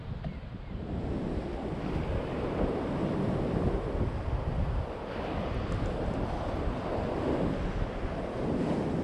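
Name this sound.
ocean surf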